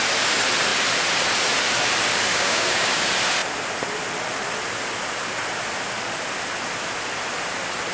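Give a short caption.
Water from a stone lobby fountain pouring from its upper bowl into the basin, a steady splashing hiss.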